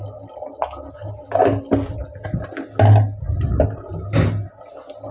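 Chicken curry simmering in an open pressure-cooker pot: a handful of soft plops and light knocks over a faint steady hum.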